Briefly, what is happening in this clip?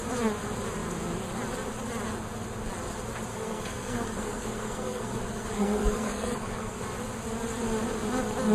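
A swarm of honeybees buzzing at the hive entrance as they fly in and out, a steady hum that swells and wavers as bees pass close by, with a few short soft taps.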